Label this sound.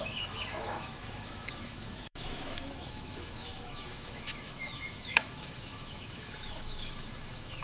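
chicken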